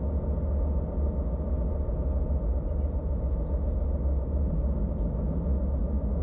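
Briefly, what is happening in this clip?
An ÖBB diesel railcar running along the line, heard from the driver's cab: a steady low engine drone mixed with track rumble.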